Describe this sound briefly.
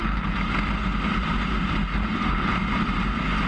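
IMCA Sportmod race car's V8 engine running hard at speed, heard from inside the cockpit, its pitch holding steady throughout.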